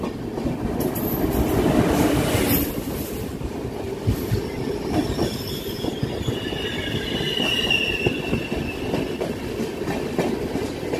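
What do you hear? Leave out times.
Indian Railways passenger train running past close by on the next track: a steady rumble and clatter of wheels on rails.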